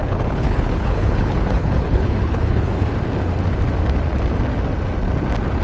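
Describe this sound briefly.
Wind buffeting the microphone over steady road and engine noise from a moving vehicle.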